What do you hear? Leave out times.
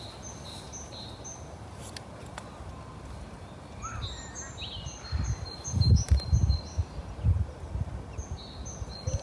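A songbird singing short, high phrases over and over, each with a held whistle and a quick trill.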